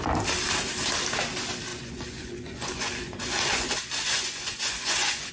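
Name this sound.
packaging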